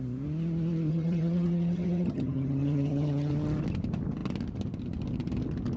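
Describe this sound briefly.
Rally car's engine accelerating hard as it passes.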